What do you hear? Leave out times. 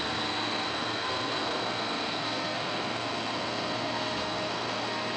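Model helicopter running steadily with a loud, high-pitched whine that holds an almost constant pitch.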